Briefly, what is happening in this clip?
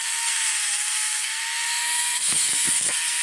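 Electric angle grinder running.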